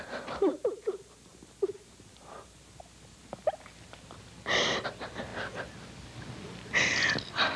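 A woman sobbing, with short catches of voice and loud ragged gasping breaths about four and a half and six and a half seconds in.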